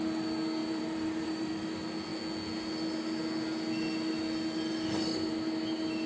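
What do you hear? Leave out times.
Mazak Quick Turn 20 CNC lathe powered up and running: a steady machine hum with a faint high whine, broken by a few sharp clacks.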